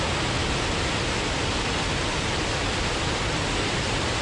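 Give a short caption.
Waterfall rushing steadily: an even, unbroken wash of falling water with no breaks or changes.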